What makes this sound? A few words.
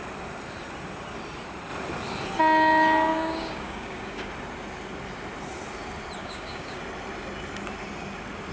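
train horn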